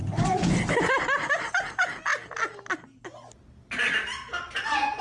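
Laughter: a run of quick, high-pitched laughs, breaking off about three seconds in, then more laughing.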